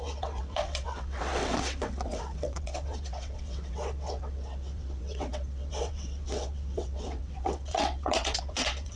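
Dog gnawing a cheek roll chew: irregular soft clicks and crunches of teeth on the chew, coming thicker and louder for a couple of seconds near the end.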